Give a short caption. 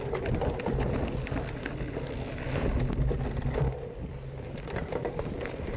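Wind buffeting the camera microphone while a mountain bike rolls fast over dirt singletrack, with the bike clicking and rattling over bumps throughout.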